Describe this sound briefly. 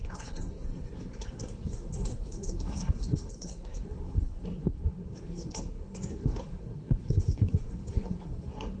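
Palladium chloride solution poured in a thin stream from a small glass beaker into a stirred slurry of activated carbon in water: trickling and dripping with scattered clicks and light knocks, over a faint steady hum.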